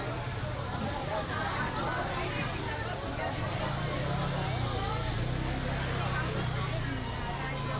Walking in the traditional market, lunar New Year, traffic sound
Binaural recordings, Sony PCM D100+ Soundman OKM II
Dalin Township, Chiayi County, Taiwan, 15 February, 10:21